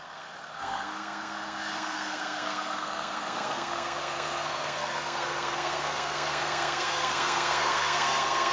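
Rice combine harvester's engine running steadily as the machine crawls on its tracks through soft mud, coming in about a second in and growing louder toward the end, with a slight shift in its note partway through.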